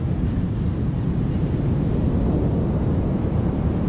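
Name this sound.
wind and surf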